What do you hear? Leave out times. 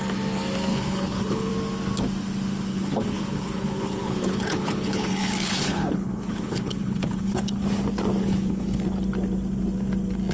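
Power windows and convertible-top mechanism of a 1999 Jaguar XK8 running.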